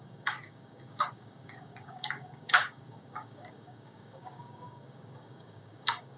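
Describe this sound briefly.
Whiteboard being wiped clean by hand: faint, irregular squeaks and ticks of the hand rubbing on the board.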